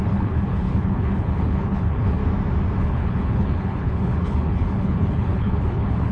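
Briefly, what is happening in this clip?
Steady running noise of a VIRM double-deck electric train heard from inside the driver's cab: an even low rumble that holds steady throughout.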